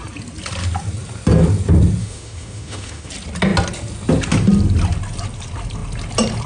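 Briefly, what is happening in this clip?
Kitchen tap running into a stainless steel sink while dishes are rinsed by hand, water splashing off them. Frequent irregular knocks and clinks as the dishes are handled in the sink.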